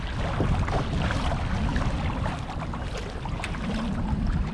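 Water splashing and lapping around a sea kayak under way, with wind rumbling on the microphone. A faint steady low hum comes in near the end.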